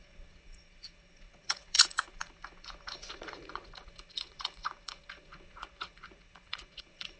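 Young kitten suckling milk from a feeding bottle's rubber teat: a quick run of wet clicks and smacks of its mouth on the nipple, about five a second, starting about one and a half seconds in.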